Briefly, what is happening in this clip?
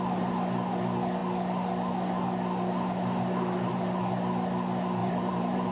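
Steady hum and whine of electric foundry machinery around a furnace charge feeder, several held tones over a dense mechanical drone.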